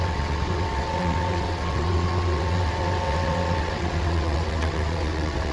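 Diesel engine of a grapple-crane garbage truck running steadily with a low hum, while thin whining tones from the crane's hydraulics come and go as the grapple arm moves.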